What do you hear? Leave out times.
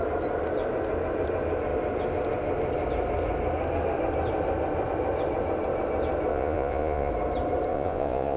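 G-scale model freight train rolling past: a steady humming drone with faint, regular ticks from the cars' wheels.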